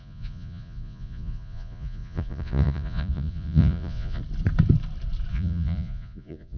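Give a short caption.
Water sloshing and gurgling.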